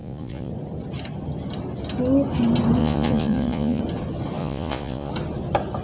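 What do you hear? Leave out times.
Scattered light clicks and taps of plastic and metal parts as a ring light is fitted and tightened onto its tripod stand.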